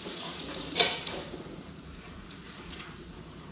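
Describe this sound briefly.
Dishes being washed by hand at a kitchen sink: tap water running on and off, with irregular clinks and clatters of a pan, dishes and cutlery being scrubbed and set in a drying rack.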